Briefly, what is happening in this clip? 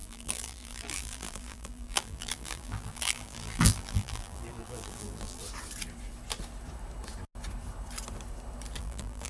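Small objects being handled close to the microphone: scattered clicks and knocks, a few louder ones, over a steady low hum.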